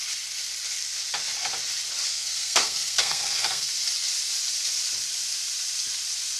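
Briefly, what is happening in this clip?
Minced garlic frying gently in coconut oil in a pan, stirred with a spatula.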